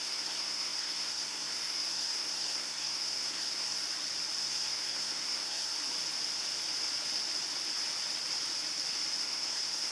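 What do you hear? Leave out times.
Water running and splashing into a koi pond, a steady hiss with a bright high edge.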